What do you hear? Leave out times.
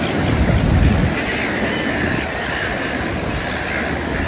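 Ocean surf breaking and washing up a sandy beach, a steady rushing.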